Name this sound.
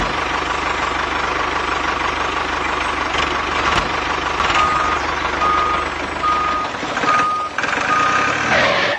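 tractor engine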